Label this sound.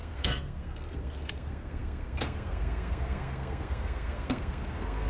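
traffic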